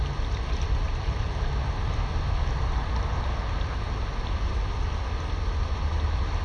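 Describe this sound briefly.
Pool water sloshing and lapping as a person moves through a shallow inflatable pool, over a steady low rumble.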